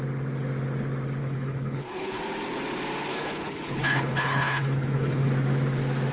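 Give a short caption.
Car driven fast along a winding road, its engine running hard with tyre squeals.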